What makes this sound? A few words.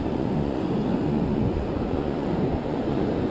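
wind and surf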